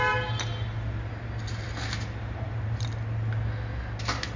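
Metal kitchen tongs clicking and tapping while food is lifted from an air fryer basket onto a glass plate: a few separate light clicks over a steady low hum.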